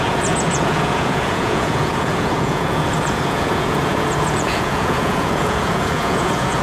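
Steady rumble of passing road traffic, with short high chirps heard three times.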